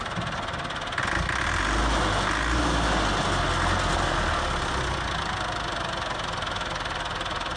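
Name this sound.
tractor engine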